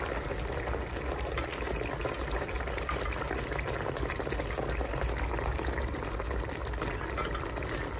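Masala gravy boiling in a pan with raw marinated chicken pieces just added. It makes a steady bubbling sizzle with many small scattered pops.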